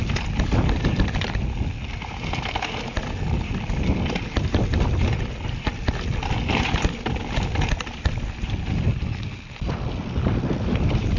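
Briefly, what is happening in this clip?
Wind buffeting the microphone over the rumble and rattle of a bicycle rolling down a rough trail, with scattered clicks and knocks.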